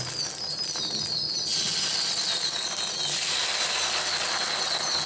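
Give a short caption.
Sorghum dosa batter sizzling on a hot tawa as it is poured and spread in a spiral with a ladle: a steady hiss that starts suddenly as the batter hits the pan.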